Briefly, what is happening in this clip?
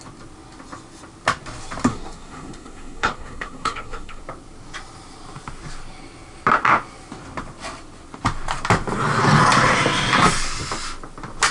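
Hands handling ribbon cables and plastic parts inside an opened computer case: scattered clicks and knocks.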